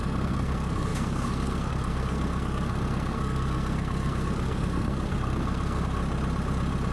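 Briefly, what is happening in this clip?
Boat engine running steadily at idle, a low, even hum.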